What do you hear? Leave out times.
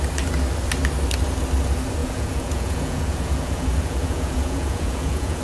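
A steady low hum.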